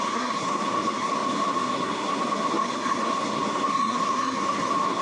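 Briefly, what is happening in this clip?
Cabin noise of a Lockheed L-188 Electra in flight: the steady drone of its four Allison 501 turboprop engines and propellers, with a constant high whine.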